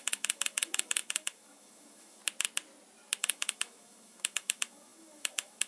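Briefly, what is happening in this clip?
Sharp clicks from scrolling through an IPTV channel list on an Android TV box with its remote. A few single clicks.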